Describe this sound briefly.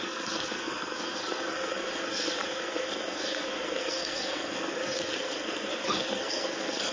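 Steady motor hum in a repair workshop, with scattered light metallic clinks and taps from hand tools and brake parts being handled, and a few sharper knocks.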